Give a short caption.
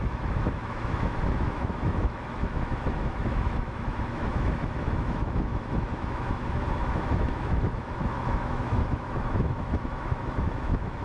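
Wind buffeting the microphone of a vehicle driving at highway speed, over steady road and engine noise.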